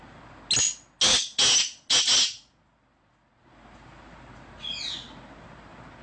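Black francolin calling: four loud, harsh notes in quick succession, then about two seconds later a single fainter, shorter note.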